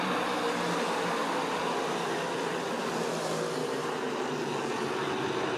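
A pack of dirt-track modified race cars racing on the oval, their V8 engines running together in a loud, steady drone.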